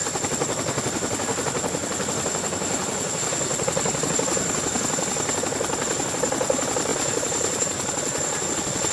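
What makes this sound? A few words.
helicopter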